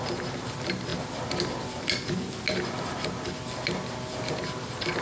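A screwdriver turning a long M6 screw into the motor shaft's end to draw an aluminium step pulley onto the shaft: a handful of faint clicks at irregular intervals. A faint steady drone of neighbours' lawn equipment sits underneath.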